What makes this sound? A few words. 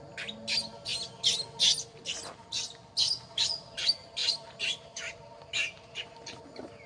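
bird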